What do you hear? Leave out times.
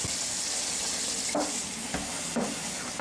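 Kitchen faucet running a steady stream of water into a metal roasting pan of raw chicken breasts, a continuous splashing hiss, filling the pan to cover the chicken for poaching.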